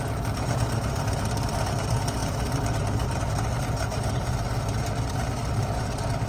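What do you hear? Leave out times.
1995 Bard 3-ton wall-mounted heat pump running in cooling mode.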